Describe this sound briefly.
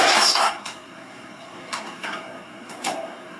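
Handling noise.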